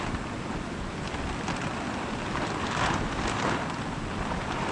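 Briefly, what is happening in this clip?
Large plastic tarpaulin rustling and crackling in several swishes as it is pulled and spread over the ground.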